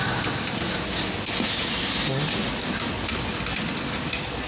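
Plastic front panel of an automatic voltage regulator (AVR) being handled against its casing and latch: a few light sharp clicks, with a brief rubbing noise about one and a half seconds in.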